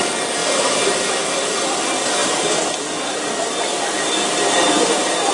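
Loose soil pouring off the raised bed of a radio-controlled scale tipper truck onto a pile below, a steady rushing hiss.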